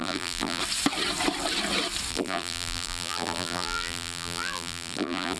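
Chopped garlic sizzling in hot oil in a large metal pot, with a ladle stirring it and knocking against the pot now and then.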